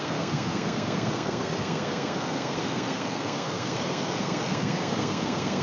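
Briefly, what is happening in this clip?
Athabasca Falls: the Athabasca River pouring over the falls, a loud, steady rush of falling water.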